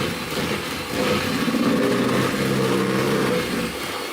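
Electric hand mixer running with a steady whine, its beaters creaming butter and sugar in a mixing bowl.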